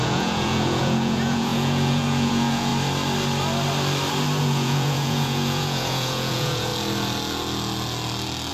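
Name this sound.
pickup truck engine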